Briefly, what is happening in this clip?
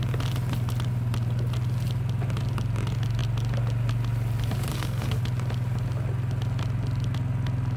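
John Deere tractor engine running steadily, with some rattling and clatter.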